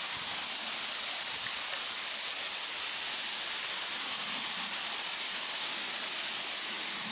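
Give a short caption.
Steady high-pitched hiss, easing off slightly over the stretch, with only faint rustling beneath it.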